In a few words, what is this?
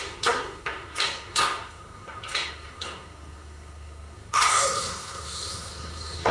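hydraulic press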